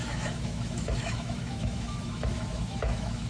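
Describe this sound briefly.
Green beans frying with bacon, onions and butter, sizzling steadily in a frying pan while a utensil stirs them, with scattered clicks and scrapes of the utensil against the pan.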